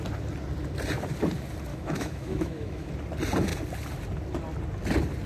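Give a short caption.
Choppy water lapping and splashing against a wooden gondola under way, with wind rumbling on the microphone.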